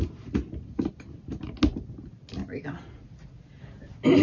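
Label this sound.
handling noise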